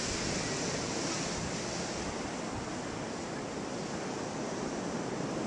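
Steady rushing noise of blizzard wind, with no distinct knocks or steps standing out.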